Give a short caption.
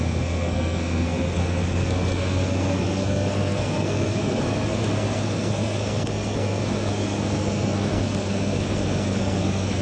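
Motorcycle engine running steadily at low road speed, with wind and tyre hiss on a wet road.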